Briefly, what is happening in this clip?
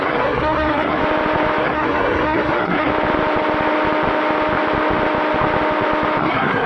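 Brushless electric motor and propeller of an RC plane (a Turnigy XP 3536 1000 kV outrunner) running steadily in flight, a whine with several steady tones, heard through the onboard camera.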